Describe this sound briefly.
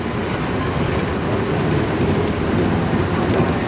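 Steady running noise of a moving vehicle heard from inside: a low rumble with continuous small rattles and knocks, unbroken throughout.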